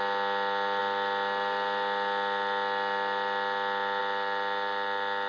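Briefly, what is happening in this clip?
Weston Four Band Silicon transistor radio's speaker giving a loud, steady buzzing drone instead of a station while its bands are being tried.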